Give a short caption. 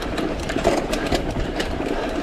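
A mountain bike ridden over a forest trail: steady tyre noise, with the bike clicking and rattling over bumps.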